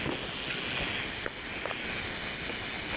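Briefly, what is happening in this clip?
Rattlesnake's tail rattle buzzing continuously: a steady, high, hissing buzz, the defensive warning of a snake that is being disturbed at close range. A few sharp clicks sound over it.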